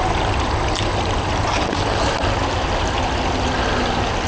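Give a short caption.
Spring-fed stream running steadily over stones.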